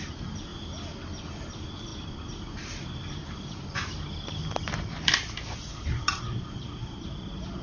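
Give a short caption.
A cricket trills steadily in repeated high spells in the background, over a low hum. A few sharp clicks and snaps stand out.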